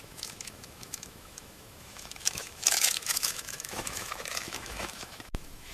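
Irregular crinkling and rustling, like something being handled, densest in the middle, with a sudden break near the end.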